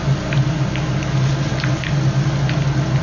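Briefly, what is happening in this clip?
Hot oil sizzling and crackling around balot frying in a nonstick pan as a wooden spatula stirs them.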